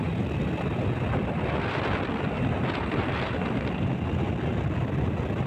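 Wind buffeting the microphone over the steady engine and road noise of a moving two-wheeler.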